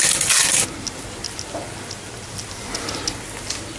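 Hand-twisted spice grinder grinding over a frying pan, a crackly rasping crunch of rapid fine strokes that stops a little under a second in; after that only a few faint small ticks.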